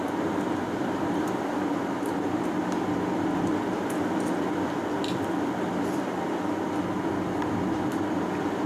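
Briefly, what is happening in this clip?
Steady, low background hum of room tone with a few faint, light clicks from small parts being handled.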